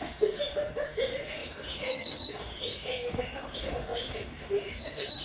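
A roomful of red-factor canaries chirping and twittering in wire breeding cages, many short calls overlapping. Louder high trills come about halfway through and again near the end.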